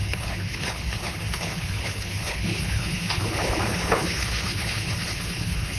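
Chopped mushrooms sizzling steadily in a frying pan, with a few light clicks and knocks as they are stirred in the pan.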